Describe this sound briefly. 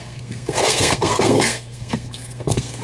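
Packing paper crinkling and rustling as it is pulled out of a cardboard shipping box, in irregular handfuls.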